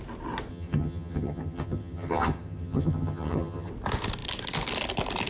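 Plastic wrap being torn and peeled off a trading-card hanger box: scattered small crackles and ticks at first, then dense crinkling and tearing from about three and a half seconds in.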